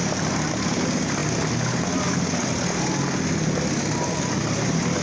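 Motorcycle engines running steadily at high revs as the bikes circle the vertical wooden wall of death. The sound is loud and continuous, with no breaks.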